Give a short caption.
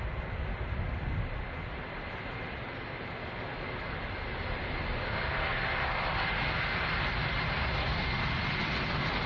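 Turbofan engines of an Antonov An-225 Mriya at takeoff power.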